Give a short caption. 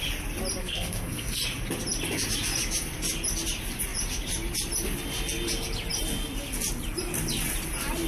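Quad roller skate wheels rolling over a rough stone mosaic floor: a steady gritty, crackling rattle.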